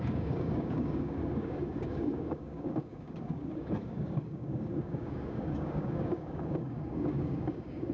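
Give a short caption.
Heritage passenger train running along the track, a steady rumble of wheels on rail heard from the open rear balcony of the last carriage.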